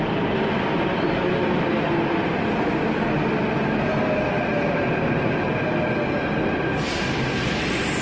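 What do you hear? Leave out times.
Delhi Metro train running along the platform: a steady rumble of wheels on rail with whining tones that glide in pitch.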